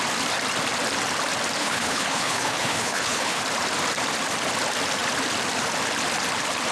Walking Holme small ravine
a hidden steep sided ravine